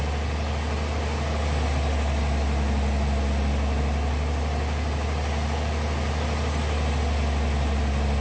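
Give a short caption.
Large band sawmill running as it saws lengthwise through a wide timber slab: a steady, unbroken low hum.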